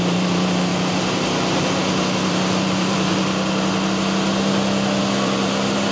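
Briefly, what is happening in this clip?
International Harvester pulling tractor's turbocharged diesel running wide open under load, dragging the weight sled. The engine note holds steady.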